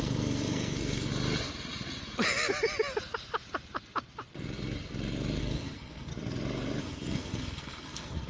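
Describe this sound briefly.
Small go-kart engine running hard, its pitch rising and falling as the kart is driven fast.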